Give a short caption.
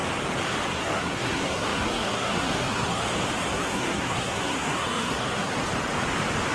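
Steady rushing of turbulent whitewater churning below a weir outflow, an even, unbroken wash of water noise.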